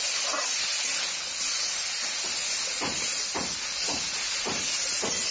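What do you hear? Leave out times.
Mutton pieces sizzling as they fry in a metal wok, with a metal spatula scraping and knocking against the pan in many short strokes as the meat and turmeric are stirred.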